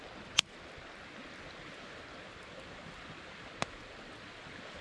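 Wood campfire burning with a steady hiss, broken by two sharp crackling pops, one about half a second in and another about three and a half seconds in.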